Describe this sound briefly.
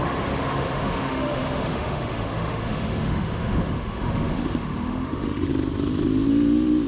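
Single-cylinder two-stroke engine of a 2019 Beta 300RR Race Edition enduro bike, heard from the bike itself while it is ridden on a dirt trail.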